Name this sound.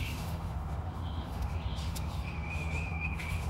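bird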